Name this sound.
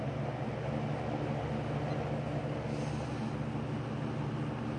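electric fan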